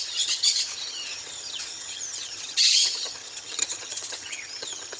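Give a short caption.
Songbirds chirping and calling throughout, with about five brief, louder hissing sounds scattered among them.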